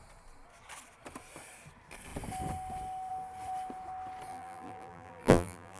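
Pickup truck door opening, with a steady warning chime sounding for a couple of seconds, then the door slammed shut with a loud bang about five and a half seconds in.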